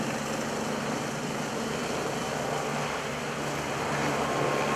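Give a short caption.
Helicopter hovering low overhead, its rotor and engine running steadily.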